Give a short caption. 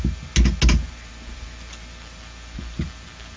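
Typing on a computer keyboard.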